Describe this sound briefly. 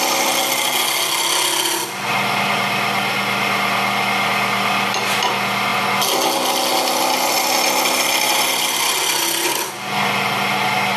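Wood lathe running with a steady motor hum while a homemade carbide-tipped turning tool cuts the spinning wood stock.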